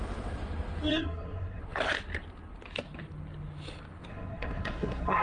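Cardboard retail box being opened by hand: a few short scrapes and crackles of the card as the inner tray is slid out, the loudest about two seconds in.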